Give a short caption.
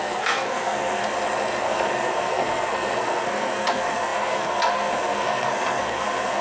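Electric stand mixer running steadily, its motor humming as it mixes a batter in the metal bowl, with a few light clicks.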